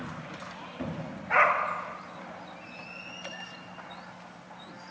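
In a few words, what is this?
dog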